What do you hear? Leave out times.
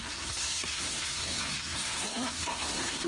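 Dried salted galunggong (scad) frying in hot oil in a nonstick pan: a loud, steady sizzle full of crackles and pops. The fish went into the pan straight from the freezer with ice still on it, so the oil spatters.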